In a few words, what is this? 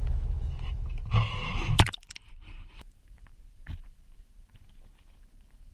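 rumble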